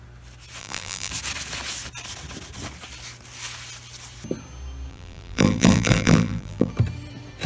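A fingertip rubbing a small veneer patch down into wet glue on wood makes a soft scraping rustle for a few seconds. About five and a half seconds in come a quick run of four or five sharp wooden knocks and clicks from a narrow chisel worked into a notch in the wood edge, with a few more clicks near the end.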